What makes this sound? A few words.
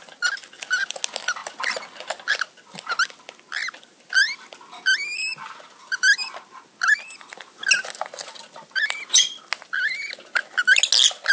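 lovebird chicks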